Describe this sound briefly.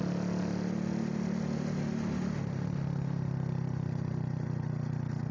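Motorcycle engine running steadily while riding, its pitch shifting a few times as the throttle changes.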